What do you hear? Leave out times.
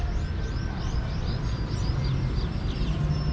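Birds chirping.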